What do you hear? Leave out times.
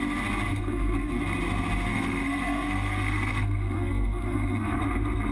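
Subaru Impreza rallycross car's turbocharged flat-four engine, heard from inside the cockpit, running hard at racing pace with its pitch rising and falling as the driver accelerates, shifts and lifts, over loud road and wind noise.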